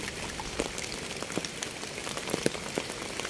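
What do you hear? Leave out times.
Steady rain falling, with many sharp individual drops ticking through the hiss.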